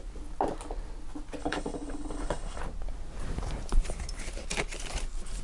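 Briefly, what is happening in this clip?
Scattered light clicks and taps over a faint low hum.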